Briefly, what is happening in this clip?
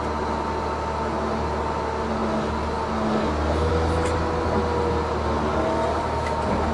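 Tigercat 1075B forwarder's diesel engine and hydraulics running, heard inside the cab, with a hydraulic whine stepping up and down in pitch as the crane works.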